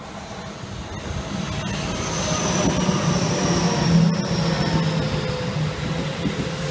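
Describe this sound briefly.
Seibu Railway 30000 series electric train running past at close range.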